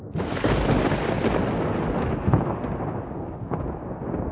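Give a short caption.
Thunder: a low rumble dies down.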